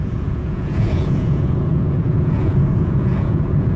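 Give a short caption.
A car driving on the road: a steady low rumble of engine and tyres.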